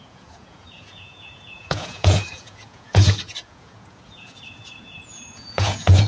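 16 oz boxing gloves punching a stack of rubber tires: dull thuds, two close together about two seconds in, one more a second later, then two more near the end. Between the punches a bird twice gives a repeated high trill.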